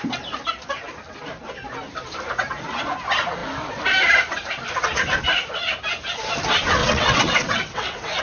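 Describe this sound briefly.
A flock of desi laying hens clucking and calling over one another.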